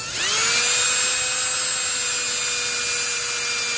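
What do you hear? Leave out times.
Milwaukee cordless drill spinning a flexible-shaft attachment with a small bit.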